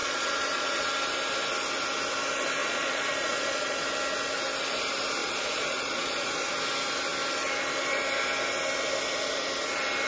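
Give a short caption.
Handheld electric heat gun running steadily, a fan-driven blow with a steady hum, aimed over freshly poured epoxy resin in a coaster mold to pop the surface bubbles.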